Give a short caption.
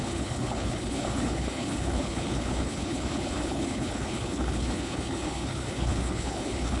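Avro Lancaster's Rolls-Royce Merlin V12 piston engines running steadily at idle with the bomber standing still, a deep even throb with propeller noise.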